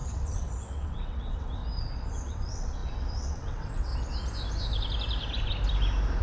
all the mornings of the ... - may 3 2013 fri
Maribor, Slovenia